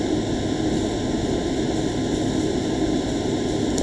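Steady background hiss with a faint low hum underneath: room tone and microphone noise, with no other event.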